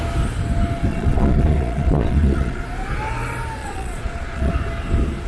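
City street traffic with a steady low rumble, probably on wet roads, and a thin steady whine that rises and falls in pitch once about halfway through. A couple of short knocks come in the first half.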